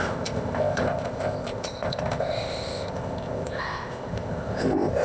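Eating at a noodle bowl: chewing, with small clicks of chopsticks and a spoon against the ceramic bowl, and a louder breathy mouth noise at the noodles about four and a half seconds in.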